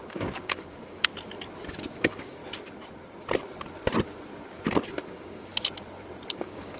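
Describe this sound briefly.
Small metal connector parts and the antenna body being handled on a desktop: scattered light clicks, taps and small scrapes, coming in clusters with quieter stretches between.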